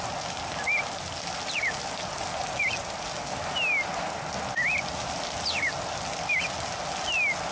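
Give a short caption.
Steady rain with a cardinal singing over it.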